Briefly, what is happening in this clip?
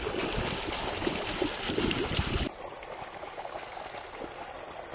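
Irrigation water from a pump-fed pipe. It pours into a plastic drum.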